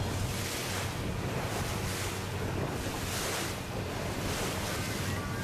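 Wind buffeting the microphone and water rushing past the hull of a small boat under way, swelling and easing about every second, over the low steady hum of the boat's motor.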